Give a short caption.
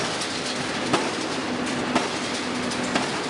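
Hydraulic open-die forging hammer striking a red-hot steel axle forging.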